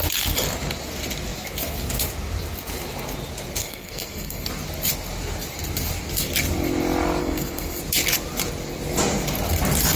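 Garlic cloves being peeled by hand: faint crackling of the dry, papery skins being pulled off, with scattered small clicks.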